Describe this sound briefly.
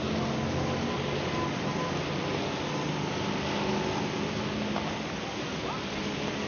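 Rainy city street ambience: a steady hiss of rain and wet road noise with motor traffic running.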